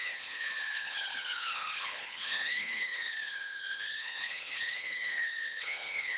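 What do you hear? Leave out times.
An electric drill bores into a wooden knife handle with a pitched squeal that wavers up and down.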